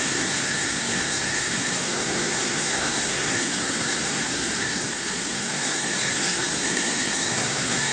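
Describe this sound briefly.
Laser marking machine running as it engraves a thick acrylic block: a steady, even rushing noise of its fans and moving air, with a faint hum.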